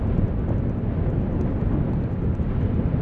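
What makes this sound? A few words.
volcano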